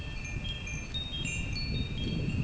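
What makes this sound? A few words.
wind chimes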